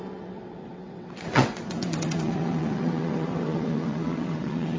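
A freezer drawer is pulled open with a short, sharp rattle about a second in, followed by a steady low hum.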